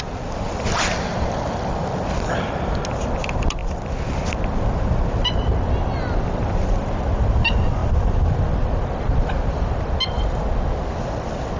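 Wind buffeting the microphone in a steady low rumble, with a few short, sharp high clicks or chirps over it, several spaced about two seconds apart.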